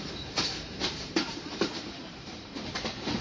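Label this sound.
passing train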